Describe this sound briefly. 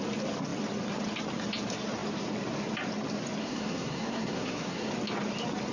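Slices of toast coated in fish-cake batter deep-frying in hot oil: a steady bubbling sizzle with a few sharp clicks scattered through it.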